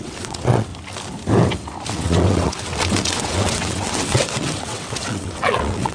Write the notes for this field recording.
At the end of the day, the buffalos came to eat some food the worker of the park gave to them with his truck. The bisons came really close to us. Sound recorded by a MS setup Schoeps CCM41+CCM8, Sound Devices 788T recorder with CL8, MS is encoded in STEREO Left-Right, recorded in may 2013 in the Tallgrass Prairie Reserve close to Pawhuska, Oklahoma (USA).